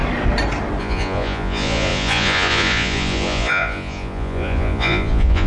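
Serving spoons and cutlery clinking and scraping against china plates and serving dishes: a few sharp clinks, with a longer scraping hiss in the middle.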